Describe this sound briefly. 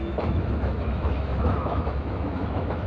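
Passenger train coaches rolling over the track, a steady rumble with irregular wheel clacks at rail joints and points.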